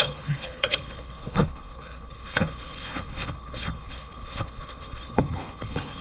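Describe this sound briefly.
Brass coupling of a refrigerant gauge hose being threaded by hand onto a piercing line tap valve on a refrigerator's suction line: irregular light metallic clicks and taps of the fittings being handled, over a steady low hum.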